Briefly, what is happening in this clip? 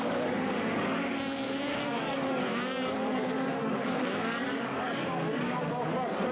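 A field of VW Beetle autocross cars racing on a dirt track, several air-cooled flat-four engines running at once. Their pitches keep rising and falling as the drivers accelerate and back off through the corners.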